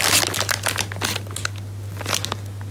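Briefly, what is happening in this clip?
Plastic bags crinkling and crackling as a hand rummages through them in a cardboard parts box.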